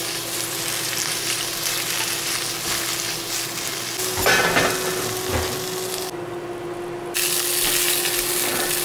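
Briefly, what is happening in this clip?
Parboiled baby potatoes sizzling as they pan-fry in olive oil, over a steady low hum.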